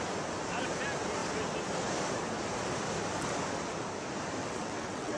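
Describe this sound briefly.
Steady rush of turbulent river water churning below a dam, with wind on the microphone.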